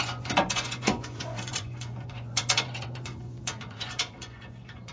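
Irregular sharp metallic clicks and clinks as bolts are fitted into a zinc-plated transfer-case skid plate under a Jeep, over a steady low hum.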